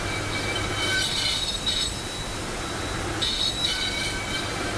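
Milling machine running with a slitting saw splitting the big end: a steady hum and whine, with two short bursts of high-pitched squeal as the saw cuts metal, about a second in and again after three seconds.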